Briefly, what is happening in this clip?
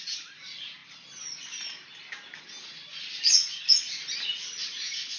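Many caged birds chirping and calling over one another in a dense, continuous chatter of short high calls.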